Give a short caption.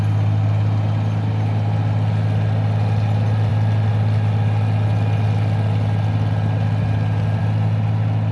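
V-6 engine of a New Idea 702 self-propelled forage harvester running steadily as the machine drives slowly.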